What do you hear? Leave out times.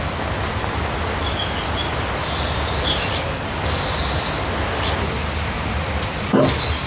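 Small birds chirping in the woods over a steady low background rumble.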